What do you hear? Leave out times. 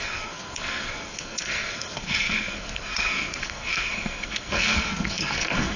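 Metal climbing gear clinking, with carabiners and cams on a rack knocking together in scattered sharp clicks, mixed with rope rustling and hands and clothing scuffing on granite as the climber moves up the crack.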